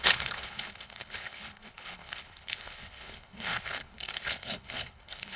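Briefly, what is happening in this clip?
Dry dead wood cracking and crackling as a dead sapling is pushed over and worked by hand, with rustling in dry forest litter.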